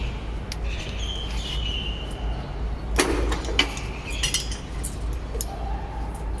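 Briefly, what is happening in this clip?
Scattered light metallic clinks and rattles, with a few sharp clicks, from a steel extrusion die and its chain sling being handled on a die dismantling machine, over a steady low machine hum.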